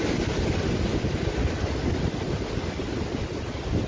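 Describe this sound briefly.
Sea surf breaking on a rocky shore, a steady wash of waves, with wind buffeting the microphone.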